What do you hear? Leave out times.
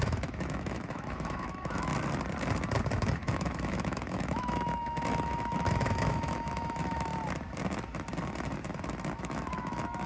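Fireworks display in a dense barrage: shell bursts and crackle follow one another almost without a break, with only brief lulls.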